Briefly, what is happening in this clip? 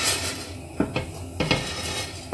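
A lidded metal frying pan being shaken on a gas hob.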